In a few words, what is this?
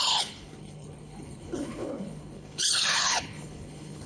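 parakeet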